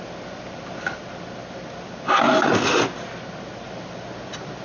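Hands handling a smartphone and the camera: a click at the start, then a short rustling, rubbing noise about two seconds in.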